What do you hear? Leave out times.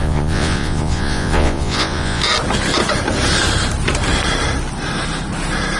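Mountain bike riding a rough dirt trail: a continuous crunch of tyres over dirt and stones, with many scattered clicks and knocks from the bike rattling over bumps and a low steady rumble underneath.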